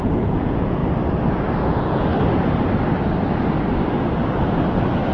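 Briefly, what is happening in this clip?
Heavy sea surf breaking on a beach, a steady roar with wind rumbling on the microphone.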